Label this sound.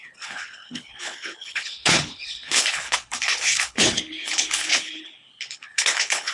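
plastic bag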